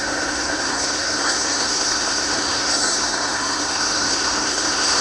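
BMW R1100GS flat-twin motorcycle engine running at low speed and idling as the bike pulls up, growing slightly louder toward the end. Several faint, high chirps sound over it.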